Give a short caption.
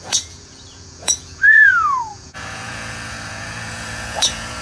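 Golf clubs striking balls on a driving range: two crisp clicks.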